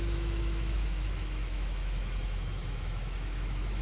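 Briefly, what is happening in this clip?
Vehicle engine heard from inside the cab while driving slowly, a steady low drone whose pitch rises and falls a little with the revs.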